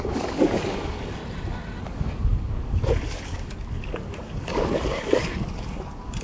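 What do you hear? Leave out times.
Wind rumbling on the microphone, with a hooked bass splashing at the water's surface a few times as it is fought toward the bank.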